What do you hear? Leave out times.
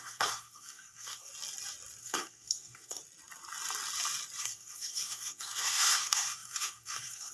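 Plastic packaging wrap crinkling and tearing as wrapped parts are unpacked, in two long rustling stretches, with scattered clicks and knocks of parts being handled.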